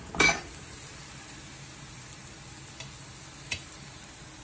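Paratha sizzling on a hot tawa griddle, a steady hiss, with a brief loud scrape of the spatula against the bread and pan about half a second in and a single sharp click later on.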